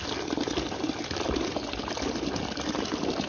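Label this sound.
running water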